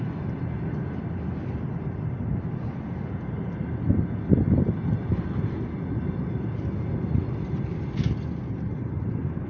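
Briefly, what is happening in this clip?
Freight train of container flatcars rolling past: a steady rumble and clatter of wheels on the rails.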